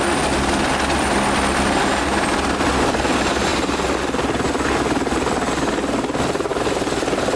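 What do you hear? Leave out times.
Helicopter running on the ground: a steady, loud rotor and turbine noise.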